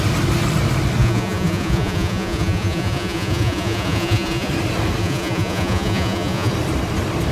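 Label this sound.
freight train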